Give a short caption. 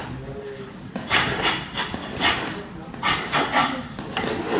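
Fingertips rubbing and smudging pigment on drawing paper: a series of soft, irregular swishes.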